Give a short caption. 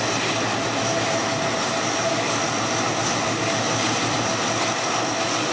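Lockheed C-130 Hercules's four turboprop engines running steadily, a continuous loud drone with a steady high whine.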